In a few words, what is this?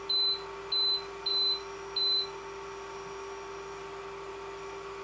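induction cooker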